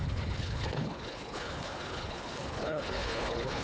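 Outdoor vehicle rumble by parked cars, with a single sharp knock about a second in. Brief voices come near the end.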